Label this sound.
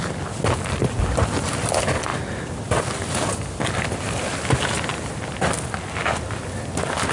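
footsteps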